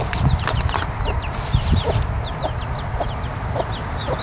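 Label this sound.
chickens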